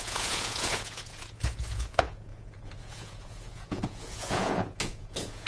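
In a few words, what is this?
plastic bag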